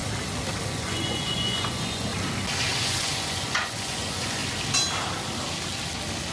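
Masala-coated fish shallow-frying in oil in a wide steel pan, a steady sizzle. Two short sharp clicks come about three and a half and four and a half seconds in.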